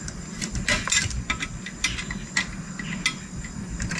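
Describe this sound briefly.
Scattered small metallic clicks and taps at irregular intervals.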